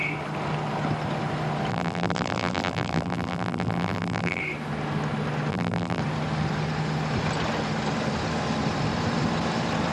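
Vehicle running along a road, heard from inside the cabin: a steady engine hum with road noise. Two short high beeps sound, one at the start and one about four and a half seconds in.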